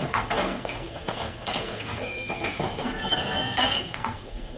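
Light clinking and tapping of kitchenware, with a few short ringing tones; the clinks come thickest about three and a half seconds in.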